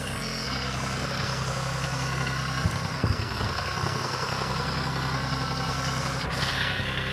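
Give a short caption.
John Deere 5303 tractor's three-cylinder diesel engine idling steadily.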